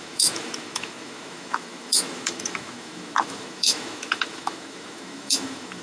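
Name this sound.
screwdriver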